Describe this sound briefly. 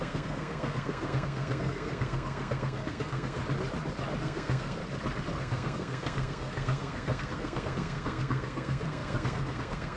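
Small boat under way on calm water: a steady low motor-like hum with a constant rush of water along the hull.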